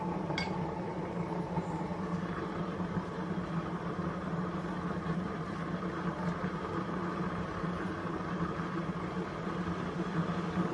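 Gas burner firing into a small coffee can furnace with a steady roar. There is a brief click about half a second in, and the sound eases slightly near the end.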